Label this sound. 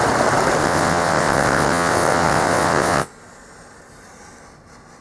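water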